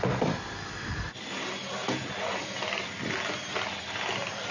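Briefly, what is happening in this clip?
Cordless wet-and-dry washing vacuum running as its floor head is pushed over a tiled floor, vacuuming and wet-mopping at once.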